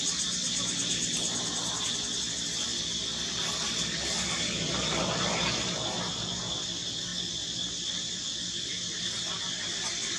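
Steady chorus of insects, a continuous high-pitched buzz that holds level throughout, with a steady low hum underneath.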